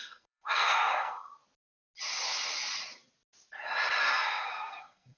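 A woman's deep breaths in time with an exercise: three breaths of about a second each, with short pauses between.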